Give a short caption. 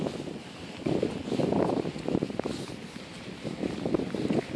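Wind buffeting the microphone in irregular gusts, with a few faint clicks.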